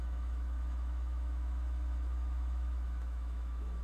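A steady low hum with faint higher steady tones above it, and no speech.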